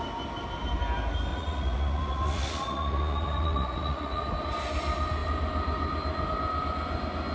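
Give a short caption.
Freightliner Class 66 diesel locomotive hauling a container freight train, its EMD two-stroke V12 working with a steady rumble.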